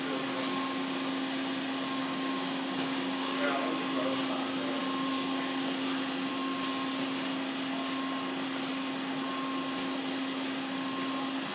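A steady low machine hum over a hiss, which stops shortly before the end. Faint voices in the background about three and a half seconds in.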